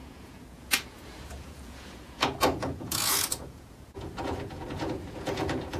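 Hands working plastic electrical connectors and wiring loose on a Baxi 600 combi boiler's burner assembly: a sharp click about half a second in, then rattling and scraping handling noises.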